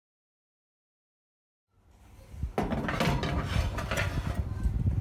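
Silent for about two seconds, then a low hum fades in with a run of sharp clacks and knocks: a metal cupcake tray being handled at an open oven, clattering against the oven racks.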